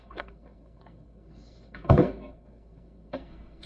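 Light clicks and knocks of metal beaters being handled and released from a switched-off electric hand mixer, with one louder knock about two seconds in.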